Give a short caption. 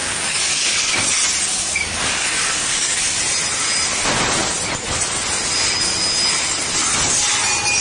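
Leapion LF-3015ST 3 kW fiber laser tube cutter cutting a stainless steel round tube: a steady high hiss of assist gas jetting from the cutting head.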